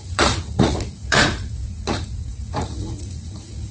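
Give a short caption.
Metal spatula scraping and knocking against a wok while turning egg fried rice, in about a dozen irregular strikes with quieter gaps between.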